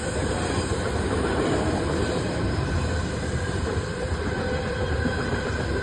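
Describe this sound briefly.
Freight train's cars rolling steadily past: a continuous rumble of wheels on rail, with faint high wheel squeals now and then.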